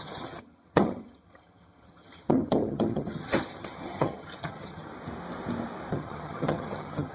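Claw hammer prying up a section of water-damaged subfloor. A sharp knock comes about half a second in. From the middle on there is a run of cracking and splintering with repeated snaps as the board breaks and tears away.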